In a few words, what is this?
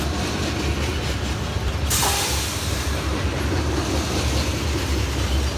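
freight train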